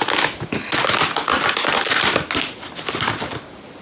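Plastic snack pouch of tomato jerky crinkling as it is handled and pulled open. There are dense, irregular crackles for about three seconds, then it goes quieter, with one click near the end.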